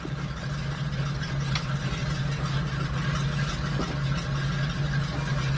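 Mack garbage truck's diesel engine idling, a steady low drone.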